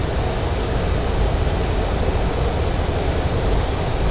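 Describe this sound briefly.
Steady loud rush of airflow and drone in a two-seat glider's cockpit while it is towed aloft behind a tow plane, an even noise, heaviest low down, that does not change.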